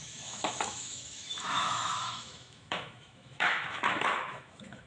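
Hard plastic case of a HIMI gouache jelly-cup paint set being handled and opened: a brief rubbing slide of plastic on plastic, then several sharp clacks and knocks as the case and its paint cups are set down and lifted apart.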